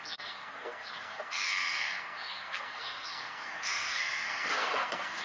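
Two bird calls, about two and a half seconds apart, then a few short knocks near the end as gear is handled in a car boot.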